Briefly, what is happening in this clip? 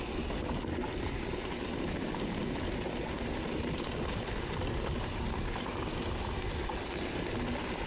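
Mountain bike riding over a loose gravel track: a steady rumble of tyres on stones with many small rattles and clicks from the bike throughout.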